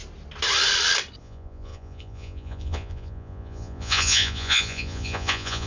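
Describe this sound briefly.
Several short bursts of a hand-held power tool.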